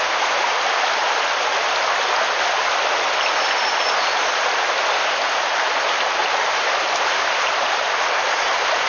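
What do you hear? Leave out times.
Small forest brook's water rushing, a steady, even sound with no change in level.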